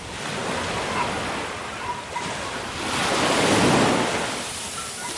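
Sea surf: waves washing in, one wave swelling to a peak about three and a half seconds in and then fading.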